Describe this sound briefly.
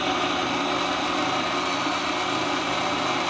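Countertop electric blender running steadily at full speed, grinding a watery coriander and mint chutney into a smooth green paste.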